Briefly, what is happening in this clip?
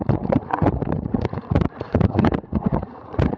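Wind buffeting the microphone of a camera mounted on a cyclocross bike, with a constant, irregular rattle of knocks as the bike jolts over bumpy grass.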